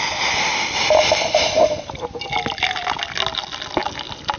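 Hot milk pouring from a metal canteen cup into a stainless steel milk frother pitcher. The pour is heavy for about two seconds, then goes on as a thinner trickle with small ticks.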